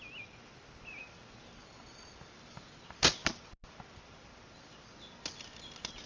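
A bow shot: a sharp snap as the bowstring is released about three seconds in, and a fifth of a second later a second, quieter crack as the arrow strikes the target. Faint bird chirps early on.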